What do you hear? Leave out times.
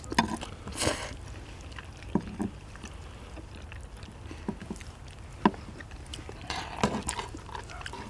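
People eating jjajang tteokbokki: chewing and slurping the sauced rice cakes, with chopsticks clicking against plates and the metal griddle. Short clicks throughout.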